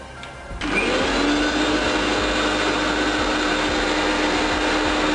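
Electric mixer grinder with a stainless steel jar switched on about a second in, running steadily as it blends wet jamun pulp with lemon juice, then cut off suddenly.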